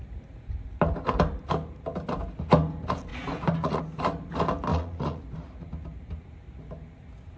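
Plastic fuel cap being screwed back onto the tank's filler neck by hand: a run of irregular clicks and scrapes from the threads, starting about half a second in and fading out in the second half.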